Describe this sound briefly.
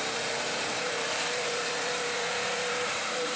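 Nissan Patrol engine revving hard under load as the 4x4 pushes through deep mud and water, with mud and water splashing. The engine note holds high and climbs a little.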